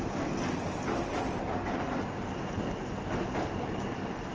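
Steady rumbling, rushing noise of a motor yacht under way, heard from its open deck: engine drone with water and wind noise.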